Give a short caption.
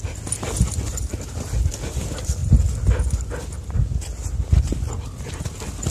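A dog running on loose sand, heard up close: soft, irregular paw thuds with panting.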